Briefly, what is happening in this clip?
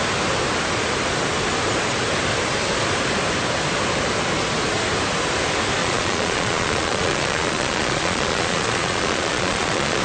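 Steady rushing of a rocky stream cascading over boulders, an even wash of water noise.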